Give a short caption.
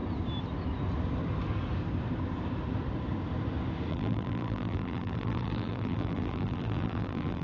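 Steady rushing wind noise with no breaks, heaviest in the low range.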